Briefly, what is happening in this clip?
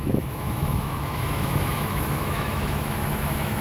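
Semi truck's diesel engine idling, a steady low hum.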